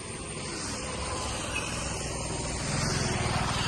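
Engine of a motor vehicle running close by, a low pulsing drone that grows louder and is loudest near the end.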